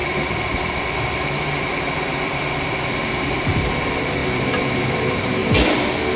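Hydraulic press's pump motor running with a steady hum, with one sharp click near the end.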